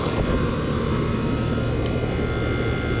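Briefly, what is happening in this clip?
A 30-year-old Rheem 1.5-ton R-22 air-conditioner condensing unit running: a steady hum from its compressor and condenser fan, with a few faint steady whining tones above it. The unit is running with high head pressure.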